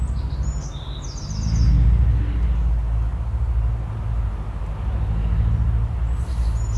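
A songbird sings the same short phrase twice, a few high notes ending in a quick trill, about half a second in and again near the end. Under it runs a steady low rumble.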